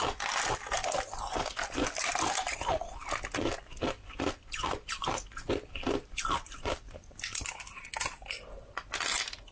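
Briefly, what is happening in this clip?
Thin clear ice being bitten and chewed, a rapid, irregular run of sharp crunches and cracks with a couple of short pauses.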